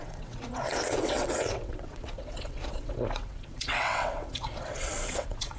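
Close-miked mouth sounds of a person eating: chewing and biting in irregular bursts with small clicks. The loudest burst comes about half a second in.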